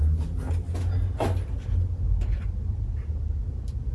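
A low steady hum with a few light knocks and clicks of things being handled, the sharpest about one and a half seconds in.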